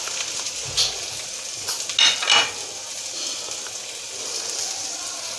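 Spatula stirring ground spice masala into frying tomatoes and spices in a steel kadhai, with a faint sizzle of hot oil. Two sharp knocks of the spatula on the pan a little past two seconds in ring briefly.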